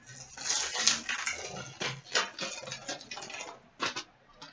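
Foil wrapper of a hockey card pack crinkling and tearing as it is opened by hand. A steady run of crackly rustling, with a few sharp ticks near the end as the cards are slid out.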